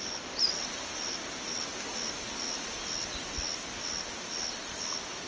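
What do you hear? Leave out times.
An insect chirping steadily, short high chirps repeated at an even rhythm, over the hiss of flowing river water.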